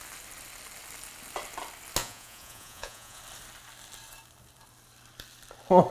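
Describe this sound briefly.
Chicken breast sizzling in a hot frying pan, with a few sharp clinks of metal tongs against the pan.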